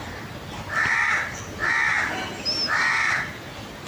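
A crow cawing three times, about a second apart, each caw about half a second long.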